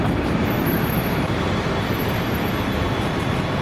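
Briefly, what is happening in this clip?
Jet airliner engines at takeoff power during a departure climb-out, a steady loud rushing noise with a faint thin high tone running through it.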